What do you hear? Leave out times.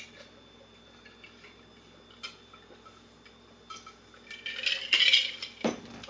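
A person drinking from a glass mason jar of iced drink: quiet swallowing with a few faint clinks of ice against the glass.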